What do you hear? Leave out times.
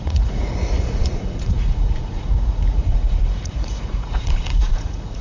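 Low rumble of outdoor wind and handling on the microphone while a baitcasting rod and reel are cast and worked.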